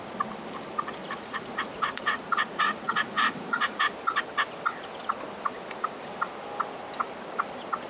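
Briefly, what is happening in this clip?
Red-legged partridge singing.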